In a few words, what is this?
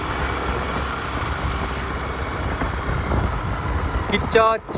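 vehicle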